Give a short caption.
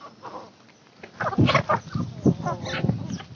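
Flock of free-range desi chickens feeding: hens clucking on and off, with sharp pecking clicks and low scuffling close by.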